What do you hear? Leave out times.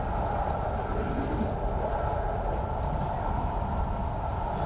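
Steady running noise of a passenger train at speed, heard inside the coach: a continuous rumble and roar of the wheels on the rails.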